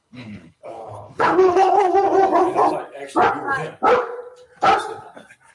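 A dog barking loudly: a long drawn-out bark about a second in, then short sharp barks roughly once a second.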